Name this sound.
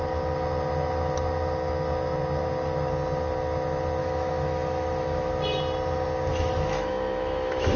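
machine hum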